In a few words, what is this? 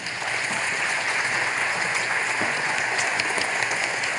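audience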